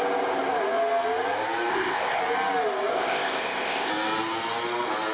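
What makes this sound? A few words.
motorcycle engine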